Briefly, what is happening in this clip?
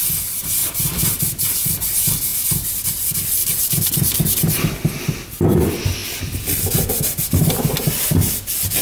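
Rapid back-and-forth hand scuffing with an abrasive on the ATV engine's metal base-gasket surface, wet with WD-40: roughing up the mating surface so the gasket seals.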